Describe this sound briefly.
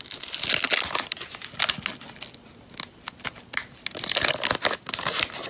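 A 1989 Donruss wax-paper card pack being torn open and crinkled by hand.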